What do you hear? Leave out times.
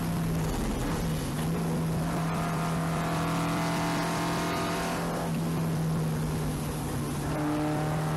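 In-car sound of a 2-litre four-cylinder 1960s saloon racing car driven hard on track.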